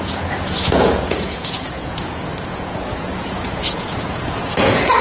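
A football kicked on a hard floor: one sharp thump about half a second in, then little sound for several seconds. Near the end another thump, followed by a child's voice.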